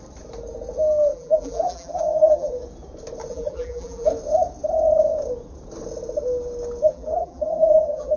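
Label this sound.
dove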